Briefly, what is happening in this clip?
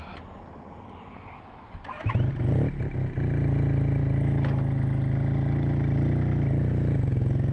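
1976 Suzuki RE5's single-rotor Wankel engine idling low.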